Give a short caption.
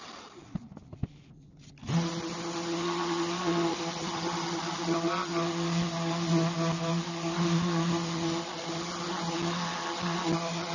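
Random orbital sander running at a steady pitch as it is worked across a plexiglass sheet.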